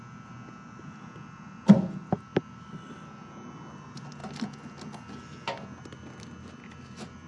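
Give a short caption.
Handling noise: about a dozen scattered light clicks and knocks.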